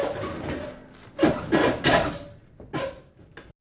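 A dishwasher being slid back into its cabinet opening: three spells of scraping and rubbing as it is pushed, the first two about a second long, the last short.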